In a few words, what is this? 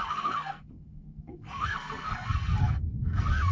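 fishing reel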